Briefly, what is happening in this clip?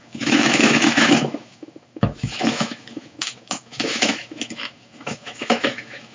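Scissors cutting open a sealed subscription box and the box being handled.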